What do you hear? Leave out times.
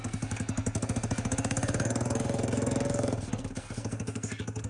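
Yamaha R15's single-cylinder four-stroke engine running through a fitted truck-style 'suos' exhaust, giving a loud, rapid exhaust beat. The revs rise and fall several times as the throttle is worked.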